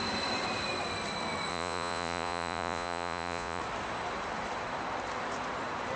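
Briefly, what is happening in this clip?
NSB class 75 Flirt electric multiple unit pulling out of the station, running with a steady rolling rumble and a steady high whine.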